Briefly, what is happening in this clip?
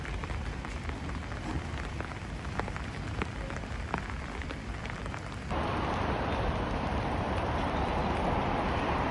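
Steady rain falling, with many small drop ticks scattered through the hiss.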